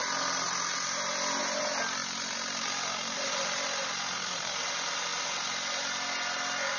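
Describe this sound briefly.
A water-cooled 10-inch diamond rock saw running steadily as its blade cuts through a large chunk of crystal Bisbee turquoise in quartz, a continuous grinding hum.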